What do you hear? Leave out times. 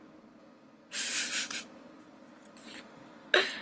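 A boy stifling laughter: about five short breathy bursts like coughs or snorts.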